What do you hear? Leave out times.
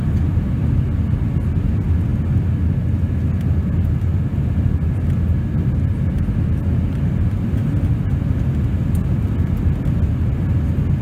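Cabin noise of a jet airliner climbing just after takeoff, heard from a window seat: the engines at climb power and the rushing airflow make a steady, low-pitched rumble that does not change.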